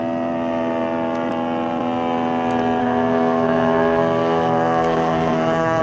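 DLE 55 single-cylinder two-stroke petrol engine of a large-scale RC Tiger Moth biplane running steadily in flight, a droning buzz that grows a little louder as the plane passes overhead, its pitch sagging slightly.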